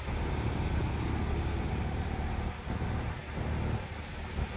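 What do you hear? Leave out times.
Auto-rickshaw engine running as it drives along a highway, a steady low drone with road noise.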